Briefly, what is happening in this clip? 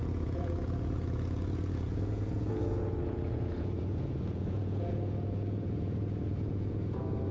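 Harley-Davidson V-twin motorcycle engines running as the bikes pull away and ride off, the engine note shifting in pitch a few times.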